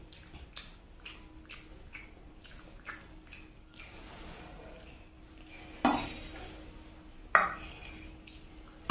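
A meal being eaten close to the microphone: many small clicks and smacks of chewing and handling food, with three sharper clinks of a plate or dish in the second half, about a second and a half apart.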